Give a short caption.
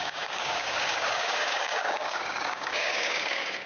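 A 1:16 scale RC toy Land Cruiser running, its small electric motor and gears working as its tyres roll over rough concrete.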